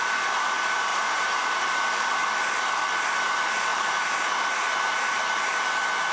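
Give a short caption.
Hair dryer running steadily: an even rush of blown air with a steady high whine on top. It is warming freshly applied grip tape to raise the adhesive's hold.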